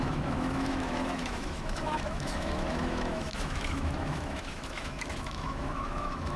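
Alfa Romeo 33 1.3 VL's flat-four engine heard from inside the cabin, revving up and down as the car is driven hard between corners, its pitch rising again near the end.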